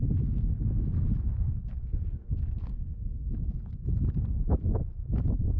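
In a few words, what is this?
footsteps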